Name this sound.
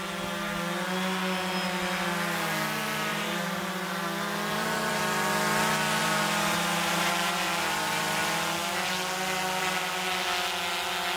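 quadcopter drone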